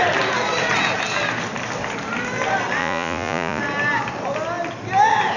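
Several voices calling out and shouting across an open ballfield, overlapping without pause, with one louder shout about four and a half seconds in.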